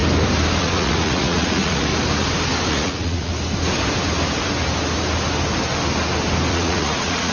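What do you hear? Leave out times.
D&S 5000 touchless car wash gantry spraying high-pressure water over a pickup truck: a steady hiss.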